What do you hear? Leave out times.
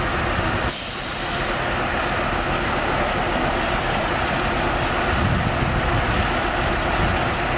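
Heavy diesel equipment engines running steadily at a low pace, their low end swelling louder a few times.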